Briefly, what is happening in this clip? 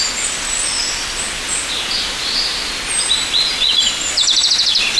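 Many small birds chirping and twittering over a faint background hiss, with short high calls and trills following one another without a break.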